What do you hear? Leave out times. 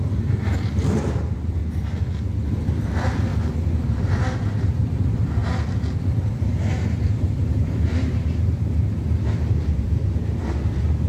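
Historic Formula One car engines running loudly.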